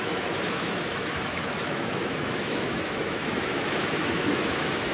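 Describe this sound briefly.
Small sea waves washing over a rocky, pebbly foreshore: a steady rush of surf that swells and eases gently.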